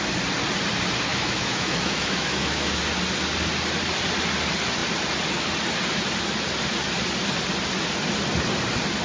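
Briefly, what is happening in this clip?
Storm rain falling steadily, an even hiss with no letup.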